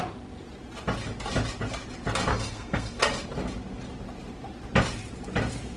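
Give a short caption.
Kitchen utensils and dishes clinking and knocking as they are handled at the stove.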